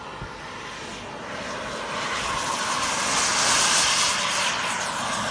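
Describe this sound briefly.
Radio-controlled model jet on its takeoff run, its engine noise rising steadily as it comes closer.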